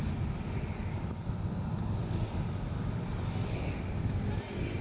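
Steady rumble of city road traffic, motorcycles and cars passing.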